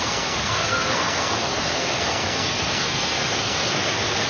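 A steady, even rush of noise with no distinct events, with faint voices in the background.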